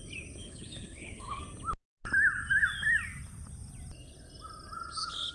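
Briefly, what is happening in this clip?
Several birds calling and singing with short repeated chirps and trills, over a steady high hiss.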